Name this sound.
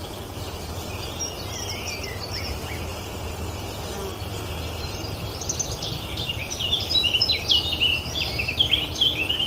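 bird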